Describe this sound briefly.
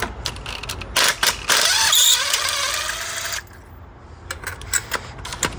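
Cordless DeWalt impact driver unscrewing spark plugs in short runs.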